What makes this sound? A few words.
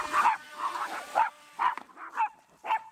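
dog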